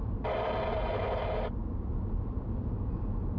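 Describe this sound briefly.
Steady road and engine rumble inside a moving car.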